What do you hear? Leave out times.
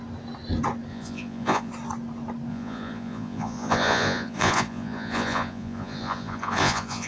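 Light clicks and taps from a cardboard toy-car box with a plastic window being handled, with a few brief rustles.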